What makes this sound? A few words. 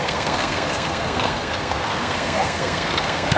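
ambient noise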